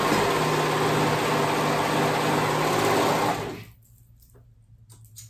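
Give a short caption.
Serger (overlock machine) running steadily at speed while stitching a seam.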